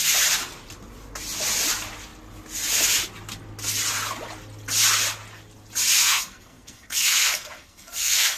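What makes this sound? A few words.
scraping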